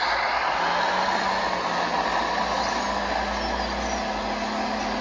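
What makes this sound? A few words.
RC truck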